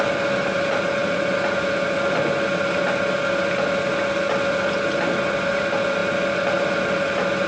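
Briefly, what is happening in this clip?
A machine running with a steady hum made of several held tones, and faint irregular ticking and crackling throughout.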